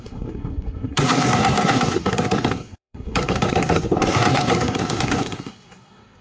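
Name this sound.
machine gun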